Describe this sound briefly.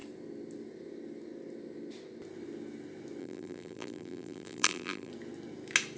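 Pot of vegetable broth simmering, with liquid squishing and dripping over a steady low hum.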